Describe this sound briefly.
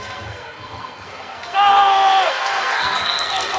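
A basketball dribbling on a hardwood gymnasium floor during play, with shouting voices from players and spectators rising and falling around it.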